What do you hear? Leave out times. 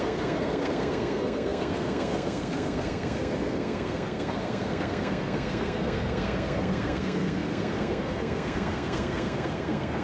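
A freight train's cars rolling past close by: boxcars, a tank car and bulkhead flatcars, with a steady rumble and the clatter of steel wheels over the rails.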